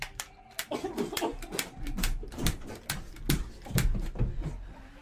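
An irregular run of sharp clicks and smacks, about a dozen over four and a half seconds, mixed with short grunting vocal noises from a staged scuffle.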